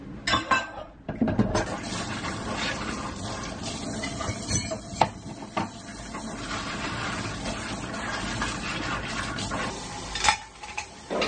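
Dishes being washed by hand at a kitchen sink: running tap water with a bowl and utensils clinking sharply against each other and the sink a few times.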